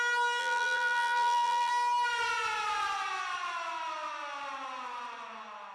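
A loud siren holding one steady tone, then winding down: about two seconds in its pitch starts falling and it fades away.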